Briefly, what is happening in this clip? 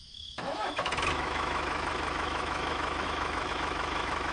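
Tractor engine running steadily.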